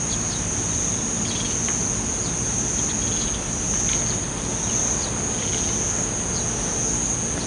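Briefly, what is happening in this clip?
A steady high-pitched chirring of insects in a summer field.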